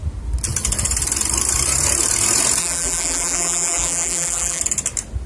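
Bicycle rear freewheel ratcheting in a fast, steady run of clicks, with a brief break just after the start, and stopping about four and a half seconds in.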